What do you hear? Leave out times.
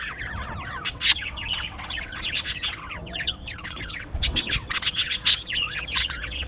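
A flock of budgerigars chirping and chattering, with many short calls overlapping without a break.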